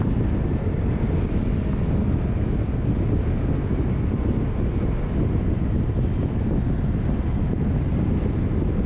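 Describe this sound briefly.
Steady, heavy wind rushing over the microphone on a moving ride, with a faint engine note rising and falling underneath.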